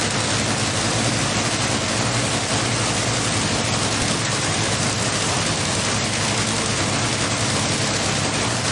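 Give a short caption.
A loud engine running at a steady speed with a dense, rapid crackle and no revving.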